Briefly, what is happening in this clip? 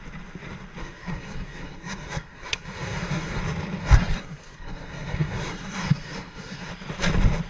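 Low wind rumble on the microphone.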